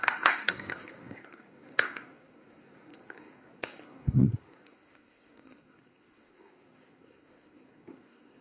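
Sharp clicks of a whiteboard marker being handled and uncapped, with a short low thump about four seconds in, then faint squeaky scratching of the marker writing on the whiteboard.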